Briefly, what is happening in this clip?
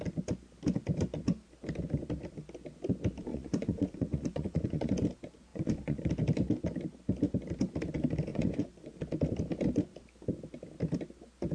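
Typing on a computer keyboard: a fast, irregular run of dull, muffled key clicks with short pauses between bursts.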